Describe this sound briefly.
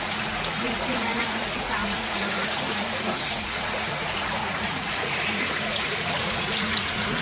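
Water running and bubbling into a fish tank, a steady rushing trickle over a constant low hum.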